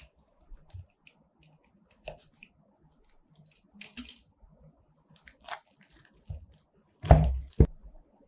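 Utility knife blade scratching through the shrink-wrap on a cardboard phone box, with small clicks and scrapes, then plastic wrapping crinkling and crumpling in the hands, loudest about seven and a half seconds in.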